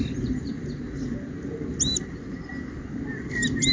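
Vole squeaking in distress as a cat toys with it: a short, high squeak about two seconds in, then a faint one and a louder, longer one near the end.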